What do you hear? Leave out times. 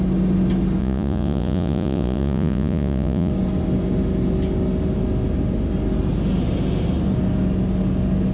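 Jerr-Dan rollback tow truck's winch pulling a car up the tilted steel bed, over the steady running of the Freightliner's diesel engine.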